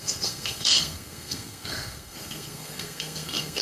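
A few faint clicks and light taps of small objects being handled, with one sharper click about a second in.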